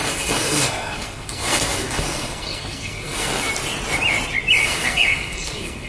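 Nylon fabric of an Eiger Recline pop-up shelter rustling and swishing as it is handled, in several brief brushes. Birds chirp in the background, with a run of short chirps in the second half.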